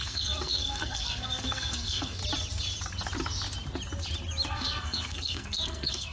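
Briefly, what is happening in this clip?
A bowlful of young ducklings peeping.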